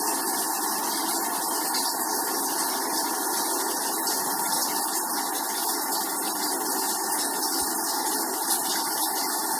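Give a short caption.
Toilet cistern refilling after a flush: water running steadily through the fill valve into the tank.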